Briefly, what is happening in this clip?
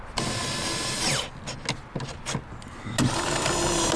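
Cordless screwdriver driving the trim-panel screws back into a truck door in two short runs.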